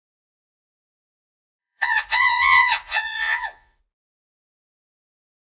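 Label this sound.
rooster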